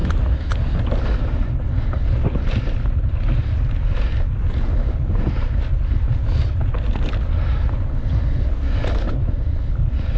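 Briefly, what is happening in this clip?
Wind buffeting the microphone with a steady low rumble, over a dense, irregular rattle of knocks and clicks from a mountain bike riding over rough trail.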